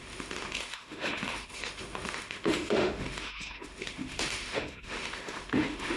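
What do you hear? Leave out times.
Crunchy foam-bead slime being kneaded and squeezed by hand: irregular crackling and crinkling as the beads are crushed and the slime stretches.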